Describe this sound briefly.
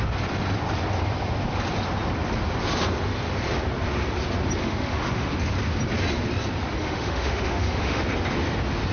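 Double-stack container train's loaded well cars rolling past, with a steady rumble of steel wheels on the rails and scattered faint clicks.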